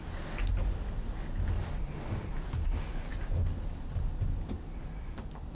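Low, uneven rumble on the microphone, with a few faint rustles and clicks.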